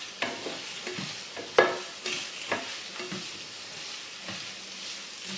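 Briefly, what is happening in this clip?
Sliced onion, green chillies and tempering spices (mustard seeds, fennel seeds, dried red chillies) frying in hot oil in a ceramic-coated pan, with a steady crackling sizzle that grows louder. A spatula stirs and scrapes through the pan.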